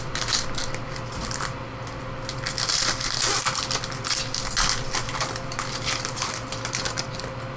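Foil trading-card pack wrapper crinkling as it is torn open by hand and the cards are slid out. The crackling comes in irregular bursts, heaviest in the first second and again around three to five seconds in, then dies down.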